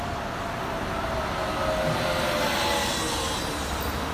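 Road traffic: cars passing on a multi-lane city street, a steady tyre and engine noise with a faint tone that slowly falls in pitch as a vehicle goes by.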